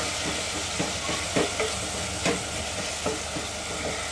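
Sliced onions sizzling steadily in hot oil in an aluminium pressure cooker. A wooden spoon stirs them, knocking and scraping against the pan now and then.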